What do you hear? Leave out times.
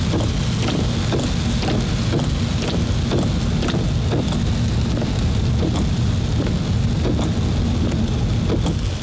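Heavy rain falling, with a steady low rumble underneath and many close, separate drop hits.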